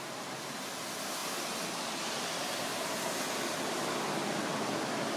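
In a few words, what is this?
traffic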